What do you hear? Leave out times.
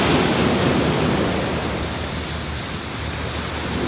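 Sea waves breaking on a beach.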